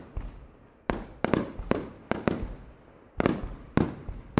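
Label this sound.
fireworks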